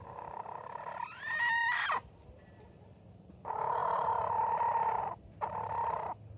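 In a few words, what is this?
rooster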